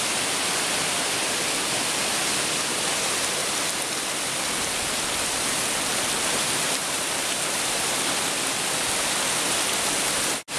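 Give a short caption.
Mountain stream rushing over rocks.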